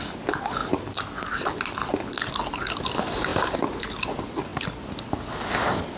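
Close-miked mouth sounds of a person eating cotton candy: many sharp, sticky lip and tongue clicks and smacks as the sugar floss melts in the mouth, several a second.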